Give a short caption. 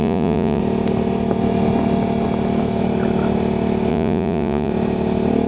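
Snorkelled ATV engine running steadily at cruising speed, heard close up from the riding quad itself, with little change in pitch.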